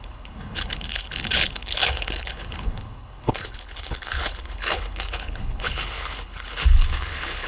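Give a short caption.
Foil wrappers of hockey card packs being torn open and crinkled: faint, irregular crackling with small clicks.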